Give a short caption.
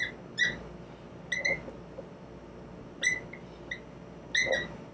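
Dry-erase marker squeaking on a whiteboard while writing: a dozen or so short, high-pitched squeaks at irregular intervals, one for each stroke of the pen.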